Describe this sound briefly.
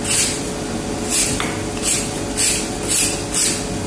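A hand-held vegetable peeler scraping the skin off a raw potato.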